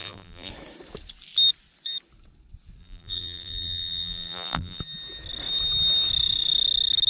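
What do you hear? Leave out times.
Handheld metal-detecting pinpointer probe sounding in a dig hole over a buried brass buckle.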